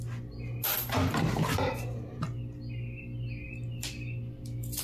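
Pennies clattering and sliding against each other for about a second, then a few single clicks as coins are set down one at a time.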